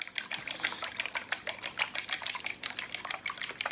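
A metal fork beating eggs and milk in a bowl: quick, repeated clicks as the tines strike the bowl, with the liquid sloshing.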